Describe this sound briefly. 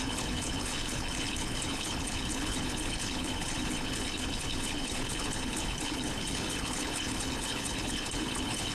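K'nex solar-powered four-cylinder model engine running steadily: a rapid, even clicking and rattling of its plastic rods, connectors and cranks over a steady hum.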